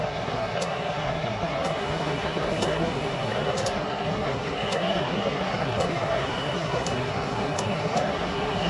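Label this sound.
freight train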